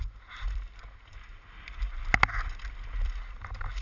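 Downhill mountain bike ridden fast over a rough dirt trail, heard from a helmet-mounted camera: a steady low rumble of wind on the microphone under the rattle of the bike over bumps, with two sharp knocks about two and a half seconds in.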